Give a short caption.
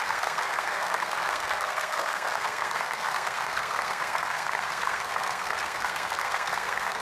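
Audience applauding: dense, steady clapping that slowly grows fainter.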